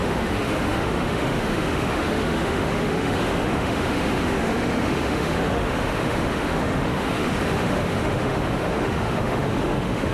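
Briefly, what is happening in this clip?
Thunder rumbling and fading off.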